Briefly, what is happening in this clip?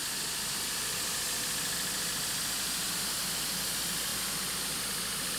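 Diesel engine of an Ingersoll Rand trailer-mounted portable air compressor running steadily, heard close to the open engine bay: a constant loud run with a low hum under a strong hiss.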